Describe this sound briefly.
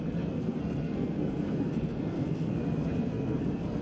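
Steady cabin noise of a Boeing 777 airliner in flight: an even, low rush of engine and airflow noise.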